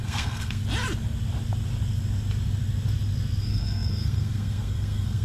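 Zipper of a backpack pulled in two quick strokes, about half a second and half a second in, over a steady low hum.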